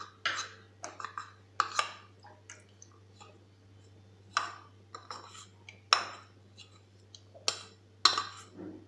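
A spoon scraping and knocking against a bowl as a flour-and-milk paste is scraped out into a saucepan of milk: irregular clinks and short scrapes, the sharpest a little past the middle and near the end.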